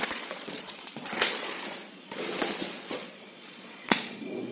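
Rustling handling noise with a few sharp clicks and knocks, the strongest near the middle and near the end.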